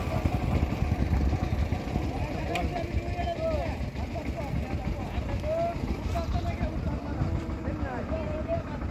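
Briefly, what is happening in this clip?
A steady low rumble with people's voices talking throughout.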